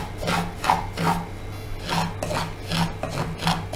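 Wooden spatula stirring and scraping dry semolina (rava) around a nonstick pan as it is roasted, a rhythmic rasping scrape about three strokes a second.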